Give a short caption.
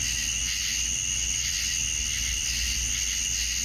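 Night insects, crickets, trilling in a dense steady chorus of high, fast-pulsing tones, over a low steady hum.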